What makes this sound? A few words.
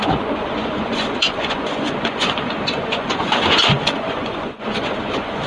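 plastic wrap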